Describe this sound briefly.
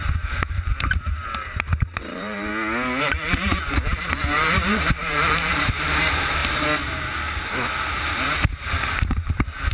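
Yamaha YZ125 two-stroke single-cylinder engine revving hard and backing off over and over, its pitch sweeping up and down through the gears. Heavy wind rumble on the helmet-mounted camera.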